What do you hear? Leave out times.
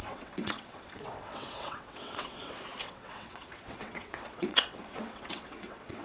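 Close-miked eating: irregular crisp crunches and bites with chewing in between.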